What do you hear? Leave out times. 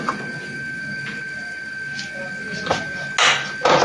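Pizza dough being kneaded by hand in a plastic bowl.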